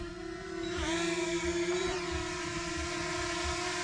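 Small consumer quadcopter drone hovering low as it comes down to land, its propellers making a steady, high whine.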